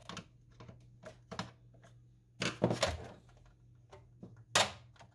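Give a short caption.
Plastic and sheet-metal parts of an inkjet printer clicking, knocking and rattling as they are handled and pried during disassembly.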